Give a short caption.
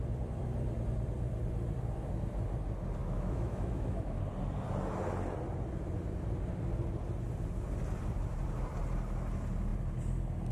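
Four-cylinder sport motorcycle engine running steadily under way.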